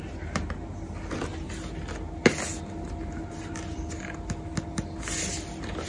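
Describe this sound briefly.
Packaging of a bathroom scale being handled and opened: scattered light clicks and rustles.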